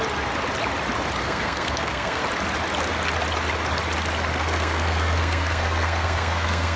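Shallow rocky river rushing over and around stones in small rapids: a steady, even hiss of flowing water. A low steady rumble joins about two and a half seconds in.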